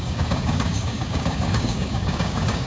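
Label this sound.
freight train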